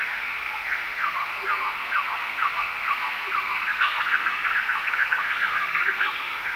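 A chorus of chirping animal calls: short whistles sliding down in pitch, about two a second, with a quicker run of rising chirps in the middle, over a steady high drone.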